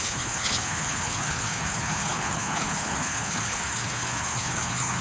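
Steady high-pitched chorus of insects, such as crickets, trilling continuously, with a faint low drone underneath.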